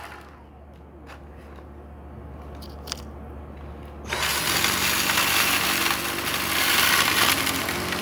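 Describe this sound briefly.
Dyson V6 cordless stick vacuum running with its motorised floor head.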